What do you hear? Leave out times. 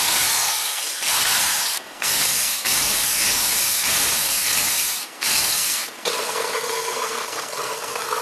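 Makita scroll saw running, its blade cutting through thin plywood.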